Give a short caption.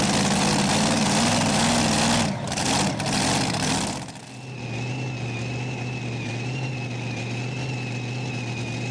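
Competition pulling-tractor engine at full throttle.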